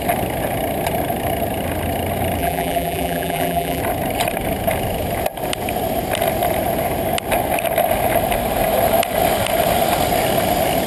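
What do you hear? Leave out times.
Steady wind and road noise on a bicycle-mounted action camera while riding, with a constant hum-like band and a few short knocks and clicks from bumps in the road.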